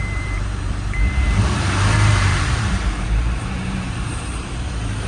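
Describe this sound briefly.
2009 Honda Odyssey's 3.5-litre V6 idling just after being started, heard from inside the cabin.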